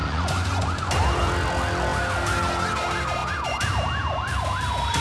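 Two ambulance sirens sounding together: one sweeping rapidly up and down about three times a second, the other rising about a second in and then gliding slowly down in pitch.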